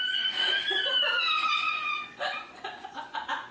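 A long high-pitched squeal that slowly falls in pitch, then two women laughing in short bursts.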